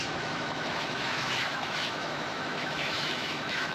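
Steady ambience of a busy covered wet market: an even rushing noise with faint, indistinct activity and no clear single event.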